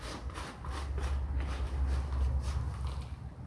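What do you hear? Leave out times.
Plastic plant pots being handled and set down, with scattered knocks and clicks and the crunch and rustle of loose potting mix.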